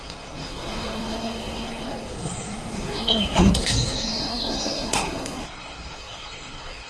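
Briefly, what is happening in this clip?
Kitchen handling sounds: a silicone spatula scraping thick whipped cream around a glass bowl, a plastic piping bag crinkling, and occasional sharp clinks and taps.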